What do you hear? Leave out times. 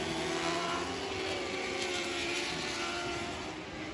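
Several Lightning Sprint race cars with 600cc motorcycle engines running together around a dirt oval. Their overlapping engine notes rise and fall as the cars lap.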